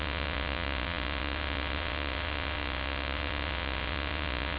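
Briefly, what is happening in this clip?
Steady electrical mains hum and buzz, a low drone with a stack of fixed overtones, holding at one level with no other sound.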